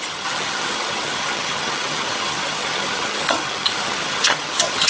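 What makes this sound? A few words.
metal parts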